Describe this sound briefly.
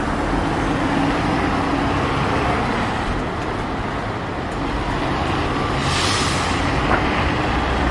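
Road traffic on a city street: steady engine and tyre noise.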